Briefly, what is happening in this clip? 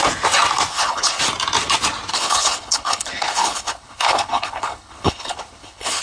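Cardstock rustling and crackling as hands bend and push the stiff interlocking flaps of a folded paper gift box into their slots.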